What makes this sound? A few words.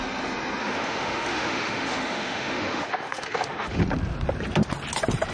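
robot vacuum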